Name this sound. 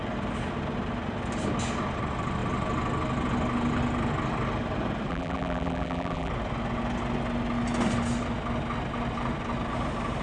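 truck engine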